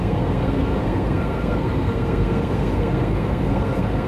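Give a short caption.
Steady jet airliner cabin noise in flight: an even rush of engine and airflow noise heard inside the cabin, with a thin steady tone above it.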